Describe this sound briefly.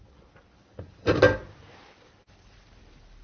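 A ceramic plate knocking against a metal tart pan as it is laid over a baked cake.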